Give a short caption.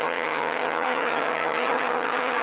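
CB radio receiver on channel 28 picking up skip: loud static with overlapping whistling heterodyne tones, one steady and one sliding slowly down in pitch, over garbled distant voices.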